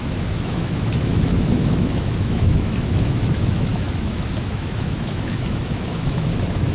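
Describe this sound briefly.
Light rain falling softly on a window, a steady hiss dotted with single drop ticks.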